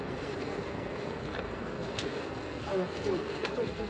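Steady wind noise on the microphone of a moving bicycle, with a faint rushing of tyres on the road and a few small clicks.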